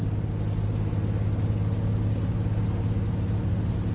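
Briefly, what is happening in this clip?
Diesel engine of a Super C motorhome on a Freightliner chassis working up a steep mountain grade, heard from inside the cab as a steady low drone over road noise from the wet pavement.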